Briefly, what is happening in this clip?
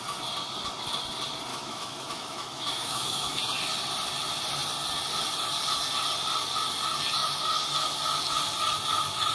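Large vertical band saw running and ripping a log lengthwise into boards: a steady hissing rasp with a constant whine.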